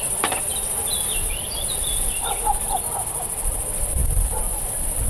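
Insects chirping in a steady, high-pitched chorus of the kind heard on a hot summer evening, with a few short bird chirps in the first half and a click about half a second in. A low rumble builds in the second half.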